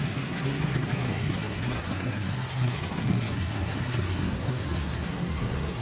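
Steady rush and splash of water from a sand water filter being backwashed: flush water running out through its drain pipe, still carrying out mud sediment.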